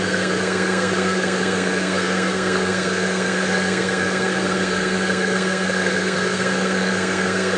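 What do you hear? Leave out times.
Countertop electric blender switched on and running, blending bananas for a milkshake.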